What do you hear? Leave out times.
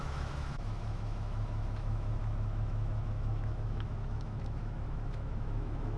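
3.2-litre VR6 engine running steadily at idle, with a low even hum.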